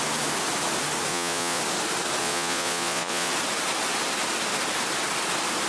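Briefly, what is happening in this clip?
Water rushing into a canal lock through the open paddles of the upstream gate as the lock fills: a steady roar that eases off slightly over time as the barge rises.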